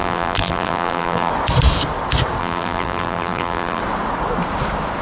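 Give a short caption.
Scattered sharp clicks and knocks, several with a dull thump beneath, over a steady hiss.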